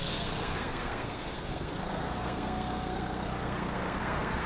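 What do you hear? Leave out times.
Go-kart engine running hard under heavy wind noise on the onboard microphone.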